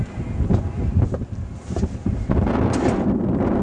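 Wind buffeting the microphone: an uneven low rumble with scattered knocks, growing louder and denser about halfway through.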